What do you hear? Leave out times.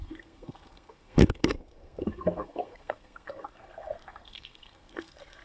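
Muffled water sloshing and gurgling around a camera carried just under the sea surface.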